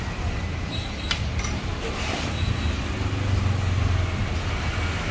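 Steady low mechanical hum, like a fan or motor, with a faint light click about a second in.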